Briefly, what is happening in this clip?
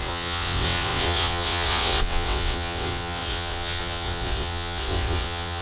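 Onion-tomato masala with a splash of water sizzling in oil in an iron kadhai, stirred with a metal perforated skimmer.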